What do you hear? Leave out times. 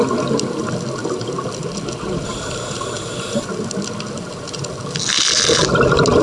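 Scuba diver breathing through a regulator underwater.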